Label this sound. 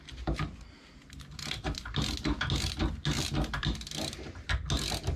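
ratchet wrench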